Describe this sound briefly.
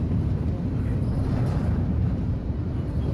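CSX intermodal freight train's double-stack container cars rolling past at speed, a steady low rumble of wheels on rail.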